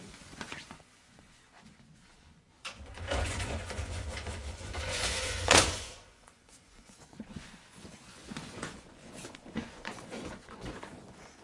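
A pull-up green screen being lowered into its floor case: a low rumbling slide lasting about three seconds, ending in a sharp clack as it shuts. Faint knocks and rustling follow.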